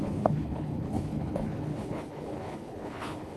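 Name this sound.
machine hum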